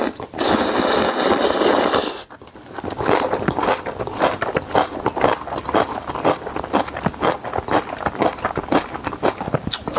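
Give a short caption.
Close-miked eating of spicy ramen noodles and napa cabbage kimchi: a quick, steady run of wet chewing and crunching clicks.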